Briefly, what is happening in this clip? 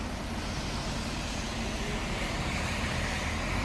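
Street traffic on a wet road.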